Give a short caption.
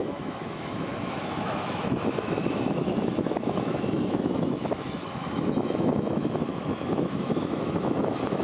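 Bombardier Q400 turboprop airliner's Pratt & Whitney PW150A engines and six-bladed propellers running at taxi power as it taxis past.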